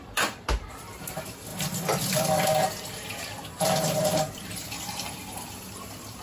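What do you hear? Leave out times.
Water running from a kitchen tap into a sink.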